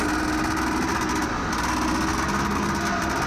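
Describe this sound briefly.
1986 Honda Odyssey's engine running under way, its pitch rising and falling repeatedly as the throttle is worked on a dirt trail, over a heavy low rumble.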